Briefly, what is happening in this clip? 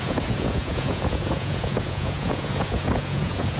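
Motorboat under way at speed: a steady engine hum under water rushing past the hull and heavy wind buffeting the microphone.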